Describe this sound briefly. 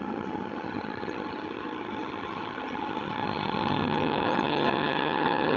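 Boeing 787 twin-engine jet at takeoff thrust, lifting off and climbing.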